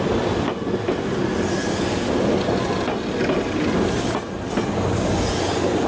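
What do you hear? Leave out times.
Meitetsu red electric commuter train running along the platform: wheels clacking over the rail joints with some wheel squeal.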